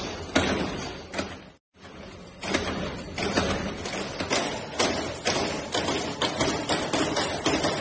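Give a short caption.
Mechanical punch presses running in a workshop, stamping stainless-steel watch-band parts.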